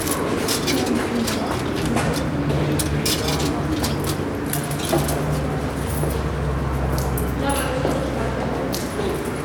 Poznan, Piatkowo district, Szymanowskiego tram stop - ticket machine
a few people gathered around a ticket machine on a tram stop waiting for their turn to get their ticket.
Poznan, Poland, 2 March 2014